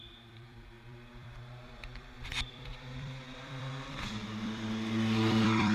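Ford Fiesta rally car engine running at low, steady revs as it rolls past close by, growing louder to a peak near the end. A couple of sharp clicks about two and three and a half seconds in.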